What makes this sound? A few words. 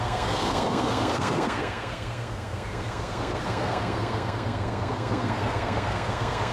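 ocean waves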